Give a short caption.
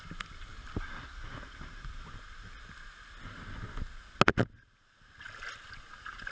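Water splashing and sloshing close to a camera as a swimmer surfaces in a waterfall pool and climbs out onto rock, with sharp knocks and scrapes from the camera bumping against stone.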